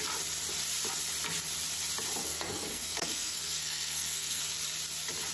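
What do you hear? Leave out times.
Squid and sliced spring onion sizzling in a hot wok while a wooden spatula stirs and tosses them. Short scrapes and knocks of the spatula on the pan come at irregular moments over the steady sizzle.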